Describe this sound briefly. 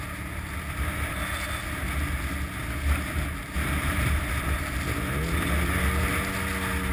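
Strong wind buffeting a helmet-mounted camera's microphone while riding a snowmobile.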